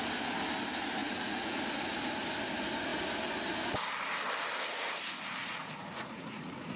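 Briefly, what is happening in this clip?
Military fighter jet engine noise across several cut shots.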